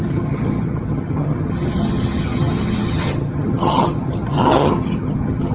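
A person slurping instant cup noodles: a long hiss, then two short slurps about four and five seconds in, the second the loudest, over a steady low hum.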